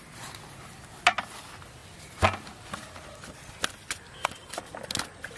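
Freshly caught fish being handled and unhooked on grass: two sharp slaps about one and two and a half seconds in, the second with a dull thud, then a run of lighter clicks and taps.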